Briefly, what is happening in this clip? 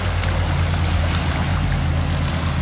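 Mini jet boat's engine and jet drive running with a steady low drone, over water lapping against the shore rocks.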